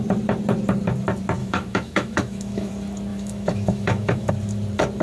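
A kitchen knife chopping ripe saba bananas by hand on a noisy chopping board: rapid knocks at about five a second, a break of about a second a little before halfway, then the chopping goes on.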